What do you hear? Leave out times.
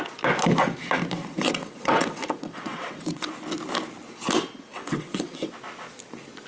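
Hands rubbing, folding and pressing glued leather onto a plastic seat-belt buckle.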